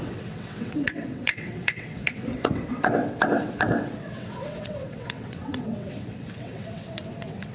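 A quick, even series of eight sharp clicks, about two and a half a second, then a few fainter scattered ticks.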